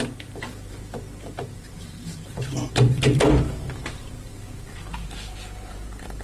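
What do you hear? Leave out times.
Plastic clicks and knocks as a mains plug is handled and pushed into a power strip socket.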